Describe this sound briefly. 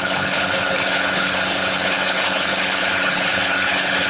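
Bereket mobile milking machine's electric motor and vacuum pump running steadily while milking a cow.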